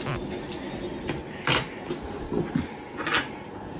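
Light clinks of a dinner plate and cutlery being handled: a few soft ones early on, then two sharper clinks, one about halfway through and one near the end.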